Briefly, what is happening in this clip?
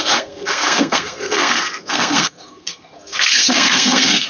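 A soapy scrubber rubbed fast and rhythmically over the plastic body of a mixer grinder, around the jar coupler.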